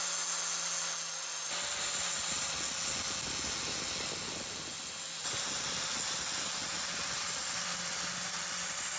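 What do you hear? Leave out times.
Angle grinder with a polishing disc running along a steel dagger blade coated in blue polishing compound: a steady motor whine under a hiss.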